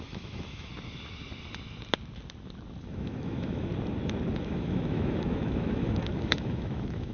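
Breath blown onto a wood campfire: a low rushing whoosh that swells about three seconds in and eases off near the end, with a couple of sharp pops from the burning logs.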